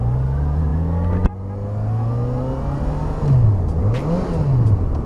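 Motorcycle engine pulling away under acceleration, its pitch climbing. A sharp click and a drop in pitch about one and a half seconds in mark an upshift, and the engine climbs again. Past the middle its note dips and rises again.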